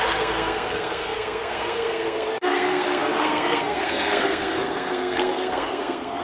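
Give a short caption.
Several late model stock cars' V8 engines running on the track, a steady drone whose pitch drifts up and down as the cars come past.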